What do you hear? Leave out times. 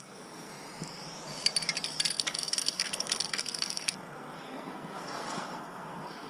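Aerosol spray-paint can hissing in repeated bursts of varying length as lines and fills are sprayed, with scattered short clicks and light rattles in between.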